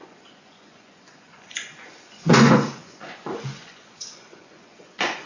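A wooden chair knocking and scraping briefly about two and a half seconds in, followed by a few softer knocks and handling noises.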